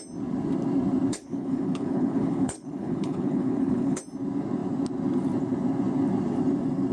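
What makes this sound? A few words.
hammer on anvil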